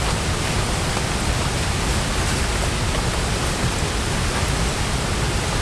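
Steady rain falling, heard as an even hiss with a few scattered single drops ticking.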